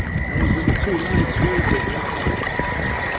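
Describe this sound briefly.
Radio-controlled model lifeboat running across a pond, its motor giving a thin steady whine.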